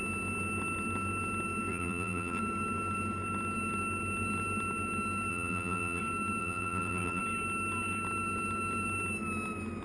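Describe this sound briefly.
Fire engine siren wailing slowly.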